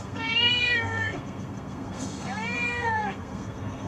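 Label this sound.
cat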